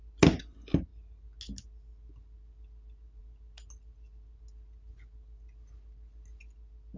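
Light clicks and taps of a smartphone main board and frame being handled during disassembly: two louder knocks about half a second in, a smaller click pair soon after, then a few faint ticks.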